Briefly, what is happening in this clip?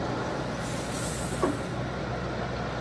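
Kobelco crawler excavator's diesel engine running steadily, loudening briefly as it works under load, while crushed stone is loaded into a steel dump-truck bed.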